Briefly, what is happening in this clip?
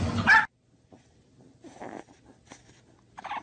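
A clatter of many pugs running together.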